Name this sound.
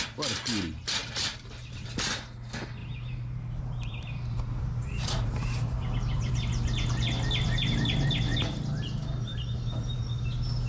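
cage trap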